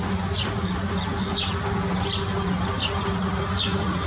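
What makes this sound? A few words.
bird chirps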